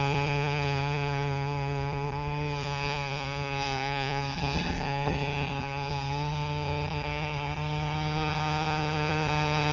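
Echo 21 cc two-stroke gas engine of a radio-controlled speedboat running flat out, a steady high buzz that fades somewhat as the boat runs farther off and grows louder again near the end. A few brief low rumbling noises come about four and a half seconds in.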